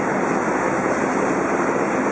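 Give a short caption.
Harsh wind noise buffeting the microphone of a bicycle-mounted compact camera while riding, a steady rushing hiss.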